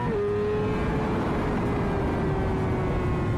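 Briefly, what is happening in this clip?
Yamaha R6 inline-four sportbike engine accelerating through the gears.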